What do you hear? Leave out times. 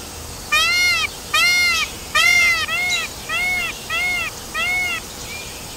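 Indian peafowl calling.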